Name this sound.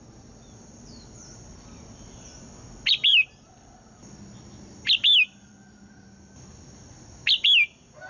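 bulbul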